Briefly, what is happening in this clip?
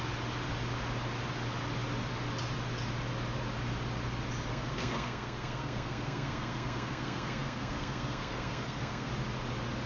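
Steady hum and hiss of refrigeration and ventilation machinery.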